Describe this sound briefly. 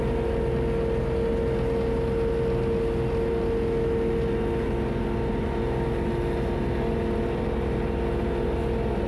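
Friendship Boat passenger launch's engine running steadily while under way: a constant drone that holds one pitch.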